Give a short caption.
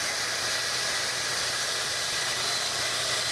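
Festool plunge track saw running and cutting plywood along its guide rail.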